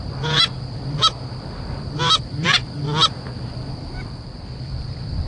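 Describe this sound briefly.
Canada goose honking.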